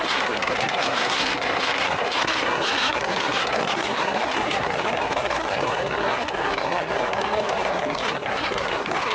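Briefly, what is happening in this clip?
Wind rushing over the microphone of a camera on a road bike descending at speed: a steady, loud rush.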